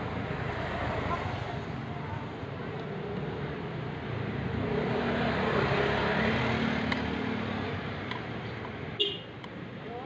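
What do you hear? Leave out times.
Road traffic passing, its noise swelling and fading in several waves.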